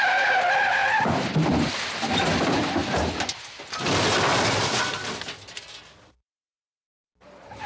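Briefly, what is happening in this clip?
Car tyres screeching briefly at two steady pitches.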